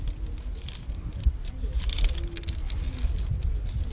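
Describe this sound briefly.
Metal climbing gear, carabiners and cams on a harness rack, jingling and clicking together as the climber moves, over a steady low rumble.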